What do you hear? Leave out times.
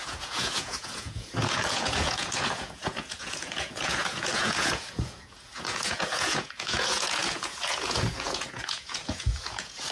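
Plastic vacuum-seal bag crinkling and rustling as it is handled and fed into a battery-powered PacBak Roam 18 V portable vacuum sealer, with two sharp knocks as the lid is shut.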